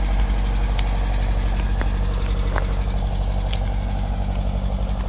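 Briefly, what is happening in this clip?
A 1992 Nissan Figaro's 1.0-litre turbocharged four-cylinder engine idling steadily with a low, even exhaust note.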